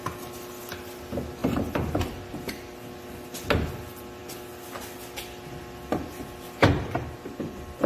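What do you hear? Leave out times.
Scattered knocks, clunks and short scraping as a front differential carrier assembly is shifted by hand against the wooden blocks that hold it up, over a faint steady hum.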